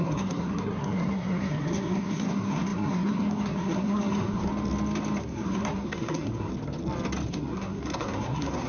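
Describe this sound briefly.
Interior of a VW Polo 1.4 16V rally car: its four-cylinder engine runs hard at high revs under gravel road noise.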